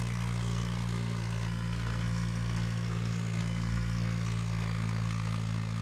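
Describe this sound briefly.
Ferguson TE-A tractor's four-cylinder petrol engine running steadily under load, pulling a mounted plough through the soil.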